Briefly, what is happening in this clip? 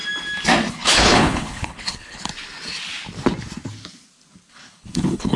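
Footsteps and handling knocks on a moving camera.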